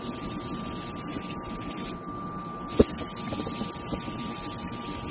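Dry hand-sanding of a plastic headlight lens with a round disc of fine-grit sandpaper: a steady scratchy hiss of paper rubbing on the lens, which stops for under a second about two seconds in and starts again with a single click. The lens surface is nearly smooth, its rough oxidised layer sanded away.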